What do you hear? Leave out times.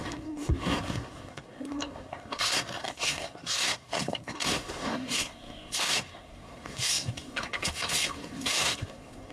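Hatchet scraping and digging into a sandy earth floor, with loose sand rustling and a few sharp wood-on-wood knocks as a log stump is set upright.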